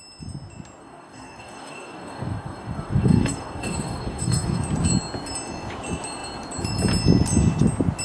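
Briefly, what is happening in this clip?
Chimes tinkling with many high, ringing notes struck at irregular moments, over an uneven low rumble.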